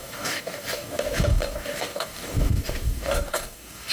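Screwdriver backing a small screw out of a sheet-metal pump coupling guard: faint, scattered metallic clicks and scrapes of the driver and screw, with a couple of soft handling bumps.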